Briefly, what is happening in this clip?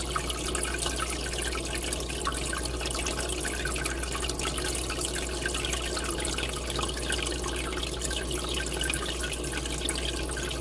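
Aquarium air line bubbling: a steady stream of air bubbles rising and breaking at the water surface, heard as continuous splashing and trickling over a steady low hum.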